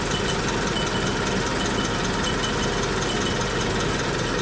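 Honda D16 four-cylinder engine idling steadily, with no knock standing out: the clicking the owner took for a possible rod knock has largely gone quiet. A faint high-pitched tone pulses a few times a second over it.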